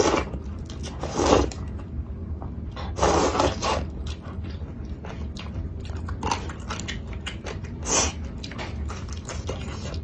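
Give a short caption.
A person eating wide flat noodles in spicy soup close to the microphone.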